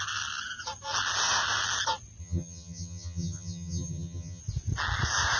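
Kingfisher nestlings in a tree-hollow nest giving harsh, hissing begging calls. The calls break off after about two seconds, leaving low scuffling and knocks while a chick handles a lizard, and resume near the end.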